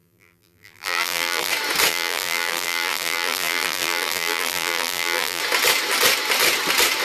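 Nerf Vulcan EBF-25 belt-fed blaster firing in full-auto, a steady mechanical clatter of about three shots a second as the ammo belt cycles through. It starts about half a second in and stops just before the end, showing the rebuilt blaster works.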